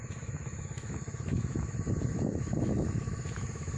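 Small motorcycle engine running at low revs with an even pulse, growing louder and rougher around the middle.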